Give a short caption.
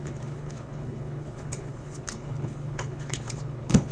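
Trading cards being flipped and slid through by hand: scattered light clicks and snaps of card stock.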